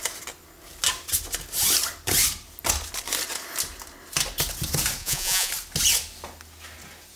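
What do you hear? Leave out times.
Irregular knocks, taps and rustles of parts being handled and set down on a wooden workbench: metal cups with wire bundles, a sheet of cardboard and a two-part epoxy syringe. A low steady hum runs underneath.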